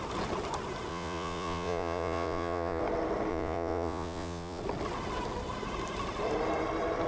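Super73 RX electric bike under way at road speed: a steady hub-motor whine that shifts pitch a couple of times, over the rush of wind on the microphone and the fat tyres on asphalt.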